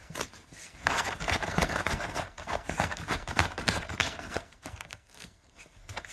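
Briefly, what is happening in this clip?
Jack Russell terrier rummaging in and tearing at crinkly pizza packaging.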